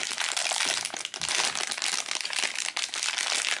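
A blind-box foil pouch crinkling steadily in the hands as it is opened and the figure is pulled out.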